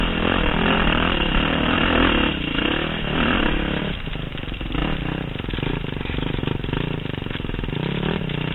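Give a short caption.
Dirt bike engine running under load, its pitch rising and falling as the throttle opens and closes, with a few sharp knocks from the bike over rough ground.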